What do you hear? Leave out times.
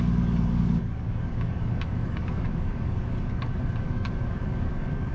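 Kenworth W900 dump truck's diesel engine heard from inside the cab while driving.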